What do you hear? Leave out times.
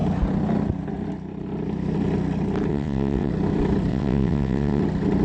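Mini gold trommel running: a small sealed waterproof electric motor turns the spinning barrel through a number 50 chain and sprocket, giving a steady mechanical hum with a regular pulsing and a few faint clicks. Water splashes from the discharge end onto the rocks.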